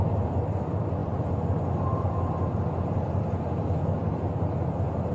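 Steady low rumbling background noise with no speech.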